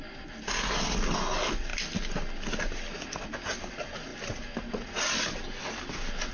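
Cardboard shipping case being opened by hand: packing tape tearing and cardboard flaps scraping, in two rasping stretches, the longer one about half a second in, with scattered sharp clicks.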